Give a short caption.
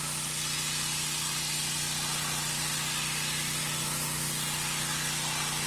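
Pressure washer running steadily with a constant hum, its high-pressure water jet hissing as it blasts the wet log wall.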